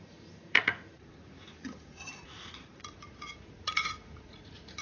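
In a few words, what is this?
spoon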